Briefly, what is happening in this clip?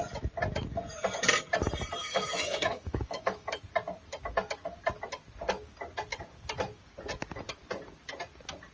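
Triple-fusee brass skeleton clock ticking steadily.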